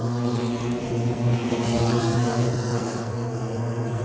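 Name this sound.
ride-on mower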